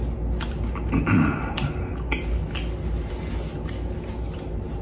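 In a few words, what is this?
breathing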